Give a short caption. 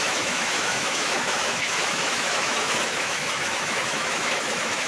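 Hailstorm: heavy hail and rain pouring down steadily, a dense, unbroken rush of stones and water striking the ground and roofs.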